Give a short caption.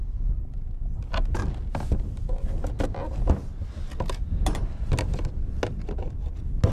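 Plastic rain-gutter downpipe and elbow being handled and pushed into the fill opening of a plastic IBC water tank: irregular knocks and scrapes of plastic on plastic. Underneath runs a steady low rumble of wind on the microphone.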